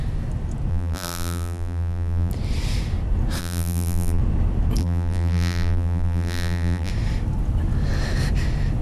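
A person breathing heavily in short, sharp breaths, roughly one a second, over a steady low rumble.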